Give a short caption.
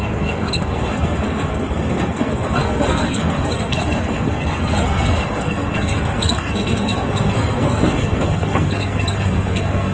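Engine drone and road noise inside the cabin of a moving intercity bus, with occasional rattles and knocks from the body.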